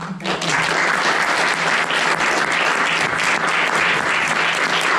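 Audience applauding, starting about half a second in and quickly building to steady clapping.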